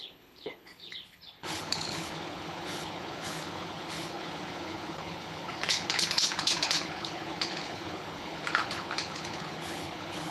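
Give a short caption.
A few light handling sounds.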